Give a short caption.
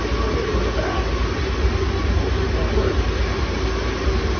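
A vehicle engine idling steadily.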